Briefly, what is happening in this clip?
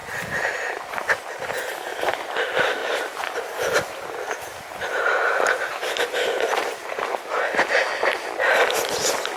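Footsteps on a dry dirt path: irregular crunches and scuffs throughout, with the walker's breathing.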